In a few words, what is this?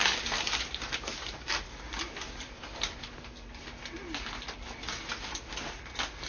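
plastic packaging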